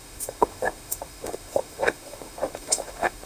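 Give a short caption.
Close-miked mouth sounds of chewy wide Chinese glass noodles coated in buldak sauce being bitten and chewed.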